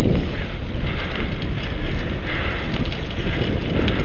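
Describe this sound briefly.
Mountain bike ride on a dirt trail heard from the rider's camera: tyres rolling and the bike rattling over the ground, with wind rushing on the microphone.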